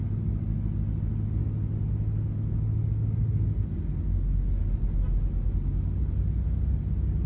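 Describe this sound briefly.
Car on the move, heard from inside the cabin.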